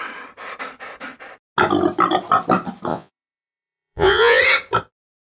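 Domestic pigs grunting and oinking, then one louder squeal rising in pitch about four seconds in.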